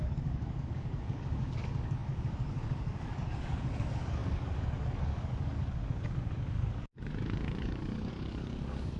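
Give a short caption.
Outdoor city ambience: a steady low rumble.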